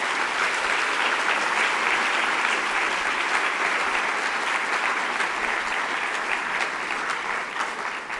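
Audience applause in a lecture hall: many hands clapping steadily, fading out near the end.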